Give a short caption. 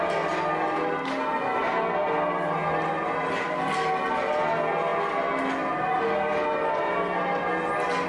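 Change ringing on a ring of church tower bells, mostly cast by Thomas Rudhall in 1773, with a tenor in D, heard from the ringing chamber below. The bells strike in continuous rounds of changes, overlapping and ringing on. The uploader calls the bells heavy going and oddstruck.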